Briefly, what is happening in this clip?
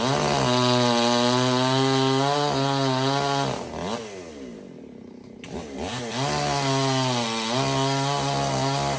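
Chainsaw cutting high up in a tree.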